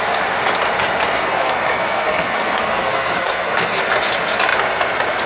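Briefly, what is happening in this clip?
O scale model freight cars rolling past on track: a steady rolling rattle with irregular clicks as the wheels cross rail joints.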